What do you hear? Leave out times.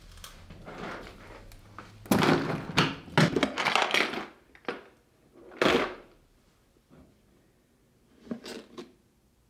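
Things being handled and set down on a table.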